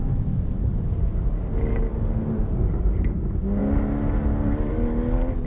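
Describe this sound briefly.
Porsche 911 flat-six engine heard from inside the cabin during an autocross run, its note climbing under acceleration and dropping back again and again as the car works between corners.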